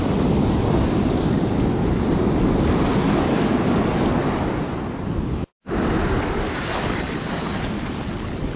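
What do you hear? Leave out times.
Ocean surf breaking and washing up the beach, with wind rumbling on the microphone.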